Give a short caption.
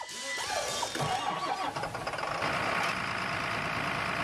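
An engine being cranked and starting: a thump.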